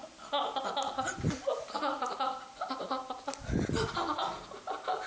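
A young person giggling quietly in short bursts of laughter. A low bump sounds on the phone's microphone just before four seconds in.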